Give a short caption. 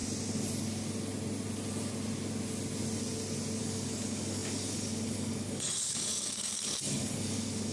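Drawn-arc stud welder firing a shear stud onto steel plate.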